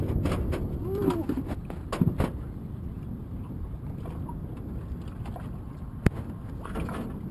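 Wind and water noise around a small aluminium fishing boat on choppy water, with a few sharp knocks, the sharpest about six seconds in.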